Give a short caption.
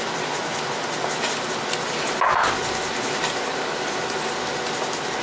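Dry rub shaken from a spice shaker bottle over a rack of pork ribs on a metal baking sheet.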